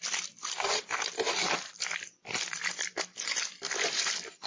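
A hand kneading and squishing raw chicken pieces in a thick yogurt-and-spice marinade in a steel bowl, in repeated short bursts about two or three a second.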